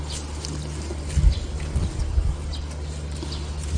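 Rustling of radish leaves and soil as ponytail radishes are handled and pulled by a gloved hand, with a few dull thuds about one and a half seconds in and around two seconds in.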